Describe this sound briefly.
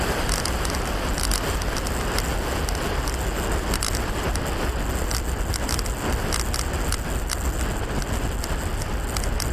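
Sinner Mango Sport velomobile rolling fast on a paved path: steady wind on the microphone over a deep road rumble through the shell, with frequent small rattles.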